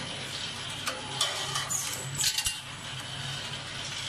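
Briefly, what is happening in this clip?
Two-spindle CNC thread tapping machine running as it taps drop-in anchor sleeves: a steady machine hum and hiss that swells and eases, with frequent metallic clinks of the steel parts.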